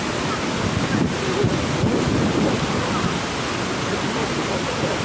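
Steady rushing noise of wind on the microphone and water aboard a moving paddle steamer, with a few stronger buffets about one and a half seconds in.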